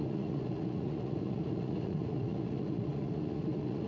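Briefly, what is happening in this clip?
Steady jet engine and rushing air noise inside an airliner cabin during the climb after takeoff: a loud low drone with a steady hum on top.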